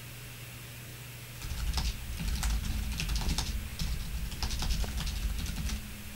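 Computer keyboard typing: a quick run of keystrokes that starts about one and a half seconds in, after a short pause.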